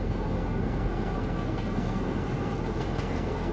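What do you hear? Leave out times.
Small-engined motor draisine running along narrow-gauge track: a steady engine drone with wheel clatter on the rails.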